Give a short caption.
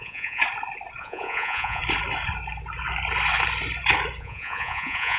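Water running and gurgling down a shallow channel dug through sand, with a few sharp knocks and scrapes from a shovel digging in the channel.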